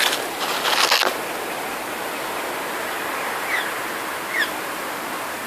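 Brief rustling and crackling, loudest about a second in, then a low steady hiss with a few faint, short chirps falling in pitch, from small birds.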